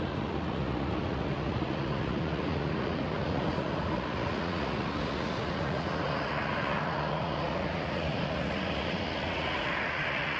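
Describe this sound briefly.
McDonnell Douglas MD-11 trijet's engines running as it taxis onto the runway.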